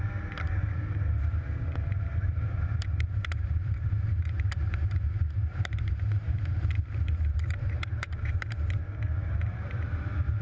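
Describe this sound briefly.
Snowmobile engine running at speed, its pitch rising and falling with the throttle over a deep steady rumble, with frequent sharp ticks and knocks mixed in.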